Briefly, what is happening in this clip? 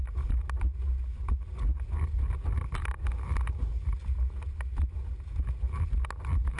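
Wind buffeting a GoPro microphone on a windsurf boom, a loud, constant low rumble that rises and falls, mixed with rushing water from a formula windsurf board planing over choppy water.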